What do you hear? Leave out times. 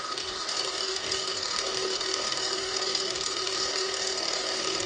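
Helicopter cabin noise picked up by the onboard reporter's microphone: a steady mechanical drone with a constant high whine and hiss, unchanging throughout.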